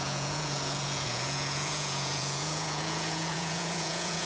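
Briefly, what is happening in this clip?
Competition pulling tractor's engine running flat out at high, nearly steady revs during a pull, its pitch sagging and recovering.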